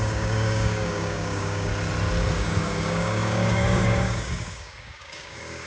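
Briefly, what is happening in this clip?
A motor engine running steadily, its pitch drifting slowly up and down.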